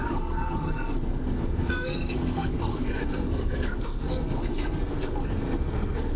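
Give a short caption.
Steady road and engine noise inside a moving car's cabin, a constant low drone, with indistinct voices over it.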